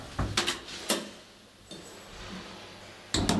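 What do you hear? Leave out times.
Old elevator's doors and door lock.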